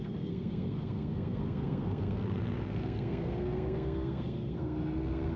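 Racing pit bike's single-cylinder engine running hard under throttle. Its pitch climbs steadily, dips briefly about three-quarters of the way through, then climbs again.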